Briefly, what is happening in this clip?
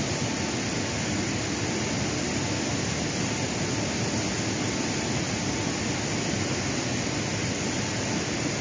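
Large CNC gantry milling machine running inside its enclosure: a steady, even rushing noise with a faint high whine at times.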